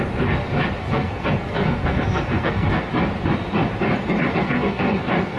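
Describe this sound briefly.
Steam locomotive working, out of sight.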